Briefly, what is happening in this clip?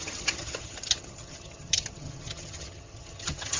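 Packaging crinkling and rustling in bursts as new bearings are unwrapped, with a few sharp clicks.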